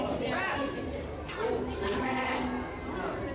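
Indistinct chatter of several people's voices, with one voice held on a single drawn-out note for about a second past the middle.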